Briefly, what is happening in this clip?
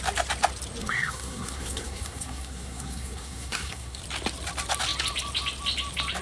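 Geese and goslings pecking grain from feed bowls: faint scattered clicks of bills on the bowls and grain.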